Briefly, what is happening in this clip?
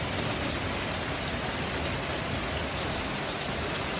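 Steady rain falling on pavement and lawns: an even hiss with a few faint drip ticks.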